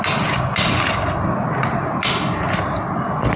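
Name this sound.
toy motor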